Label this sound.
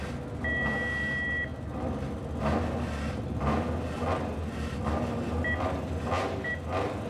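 race car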